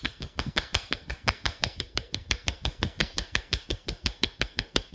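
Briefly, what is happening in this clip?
Percussive head massage by a barber.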